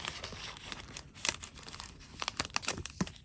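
Thin printed paper crinkling and rustling as hands unfold and handle small folded paper pockets, a dense run of crackles with a sharper crack near the end.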